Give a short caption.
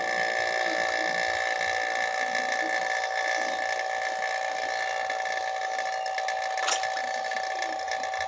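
Gas hissing and whistling steadily through a charging hose and valve into a refrigerator's sealed system, a high whine of several pitches held at an even level, as the system is put under pressure to find a leak.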